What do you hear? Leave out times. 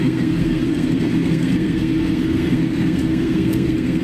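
Steady cabin noise inside a Boeing 787-8 taxiing with its engines at idle: a constant low hum with a few steady tones and a faint rumble from the ground roll.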